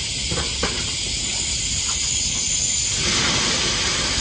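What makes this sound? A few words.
cicada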